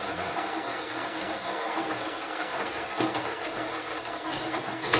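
A steady background hum, with three short metallic clicks in the second half as the wire fryer basket and its hook knock against the stainless steel fryer.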